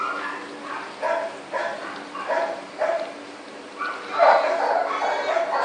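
Dogs barking repeatedly, short barks about every half second, building to a louder flurry of barking about four seconds in.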